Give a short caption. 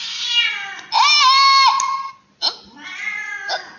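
A domestic cat meowing over and over, a string of high-pitched meows with short gaps between them, some sliding in pitch and some held level.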